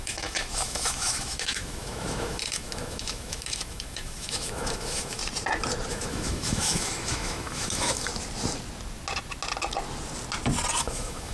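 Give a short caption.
Scattered light clicks, taps and scrapes of small laser-cut wooden parts, rods and hardware being handled and fitted together by hand, with a few sharper clicks.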